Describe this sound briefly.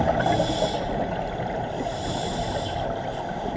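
Scuba divers breathing through regulators underwater.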